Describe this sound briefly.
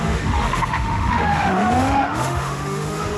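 A drift car's engine revving hard, its pitch dipping and climbing again several times, while the tyres squeal as the car slides.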